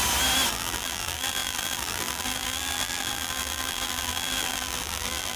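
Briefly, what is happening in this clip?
Chainsaw running steadily at high revs, cutting low into a small tree trunk, its pitch wavering slightly under load.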